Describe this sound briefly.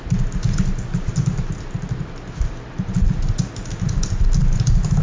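Typing on a computer keyboard.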